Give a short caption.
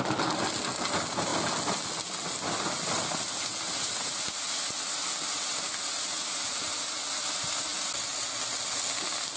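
Frozen green beans frying on the oiled plate of an electric Kitchen HQ griddle.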